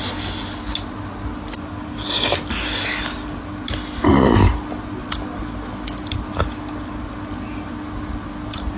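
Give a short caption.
Close-miked eating: chewing and biting with crunches and many small clicks, as chicken feet in gravy and crisp pani puri are eaten.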